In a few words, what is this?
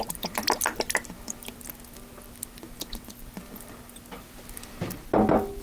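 pouring liquid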